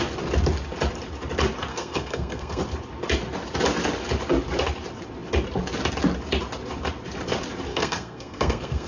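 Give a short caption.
Cats moving in cardboard boxes and over plastic bags of dry cat food: irregular taps, scratches and crinkles of paws and claws on cardboard and plastic.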